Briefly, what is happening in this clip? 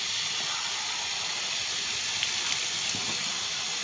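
Bathroom sink tap running in a steady stream, with a few light splashes from hands working in the water.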